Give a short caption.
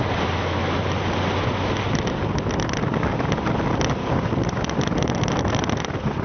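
Wind rushing over the camera microphone on a moving motorcycle.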